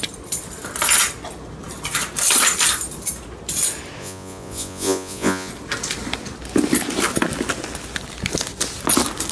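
Handling noise: irregular light scrapes, rustles and knocks as a cardboard package is picked up and handled, with the handheld camera being moved about.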